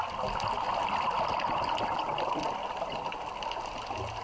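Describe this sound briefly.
Underwater sound of a scuba diver breathing through a regulator.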